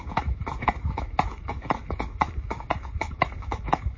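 A horse's hooves clip-clopping on a paved lane, a steady run of sharp hoofbeats several times a second.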